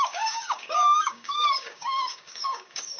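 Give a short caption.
A litter of six-week-old Weimaraner puppies whining and squealing, many short high calls overlapping in a rapid, almost continuous chatter.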